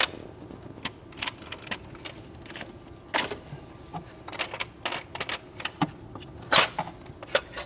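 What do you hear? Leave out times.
Hands working the brittle plastic valve cover of a BMW N20 engine loose and lifting it off: irregular plastic clicks, knocks and rattles.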